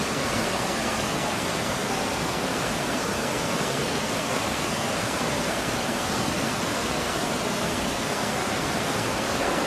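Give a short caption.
Steady rush of white water cascading down a rocky waterfall.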